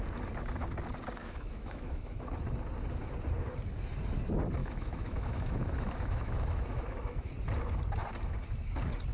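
Wind buffeting an action camera's microphone while a Scott Gambler 710 downhill mountain bike rolls fast over a dirt forest trail. Tyre noise and scattered knocks and rattles from the bumps run under it, at a steady loud level.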